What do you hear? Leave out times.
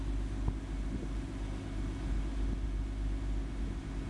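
A boat's engine drones steadily under way, a constant low hum, over a steady rush of wind and water.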